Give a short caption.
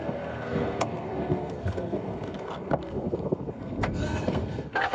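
Mercury outboard motor idling steadily, with a handful of sharp knocks as hands work the motor and the boat's fittings.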